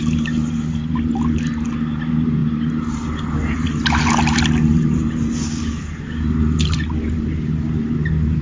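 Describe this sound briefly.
Shallow muddy water in a flooded rice paddy splashing and dripping in short bursts as hands move through it, over a steady low hum.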